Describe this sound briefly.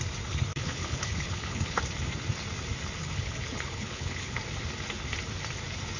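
Bacon and sausages frying, a faint steady sizzle with a few small scattered pops.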